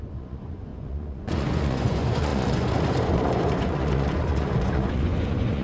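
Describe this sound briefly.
Automatic car wash brushes and water working over a car, a rushing noise.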